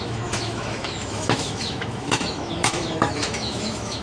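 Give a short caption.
A butcher's knife knocks on a wooden chopping block in short, irregular strikes as goat meat is sliced.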